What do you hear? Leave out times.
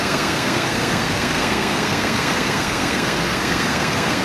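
Steady, unbroken rush of a small waterfall pouring into a fast river.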